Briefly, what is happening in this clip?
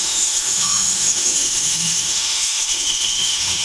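Handheld angle grinder with an abrasive disc grinding rust off a steel shovel blade: a steady hiss of disc on metal over a motor whine that wavers in pitch as the pressure changes.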